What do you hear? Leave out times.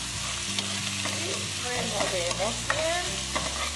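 Chopped onion frying in olive oil in a wok, sizzling steadily, as cooked penne is tipped in and stirred with a spoon.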